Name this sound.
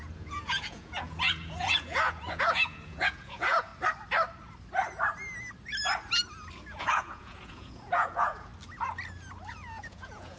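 puppy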